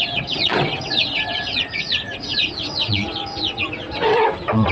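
Many young ayam kampung chickens peeping in chorus, a steady stream of quick high cheeps that each fall in pitch. A sharp knock sounds about two-thirds of a second in, and a short lower call comes near the end.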